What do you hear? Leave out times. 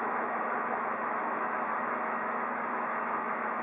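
Rosenbauer Panther airport crash tender's diesel engine idling, a steady, unchanging hum.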